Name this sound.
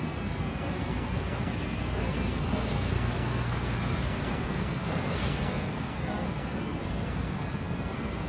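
train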